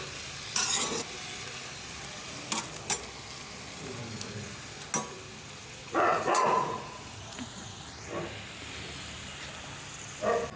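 Metal ladle scraping and stirring chunks of meat in a black iron wok, over a steady frying sizzle. The scrapes come at irregular moments, and the loudest is about six and a half seconds in.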